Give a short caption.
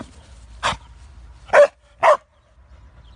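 A dog barking in short, sharp single barks at irregular intervals, a few of them in quick pairs, while playing with a soccer ball, with breathing noise between the barks.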